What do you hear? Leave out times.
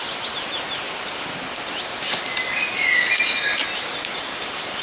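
Knife carving a green wood stick: scattered sharp clicks and scrapes as the blade cuts.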